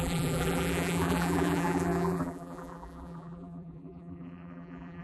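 1989 GMC Suburban 2500 4x4's engine revving hard as the truck drives through a mud puddle, its pitch rising in the first moment. After about two and a half seconds it falls away to a quieter, steady drone as the truck moves off.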